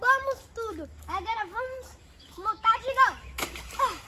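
Children's voices talking and calling out, with a short splash of water near the end.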